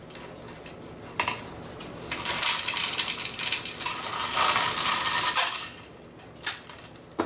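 Cuckoo clock weight chain rattling and jingling as it is drawn through the hole in the bottom of the clock case, a continuous clatter of metal links for about three and a half seconds. A few sharp metal clicks come before and after it.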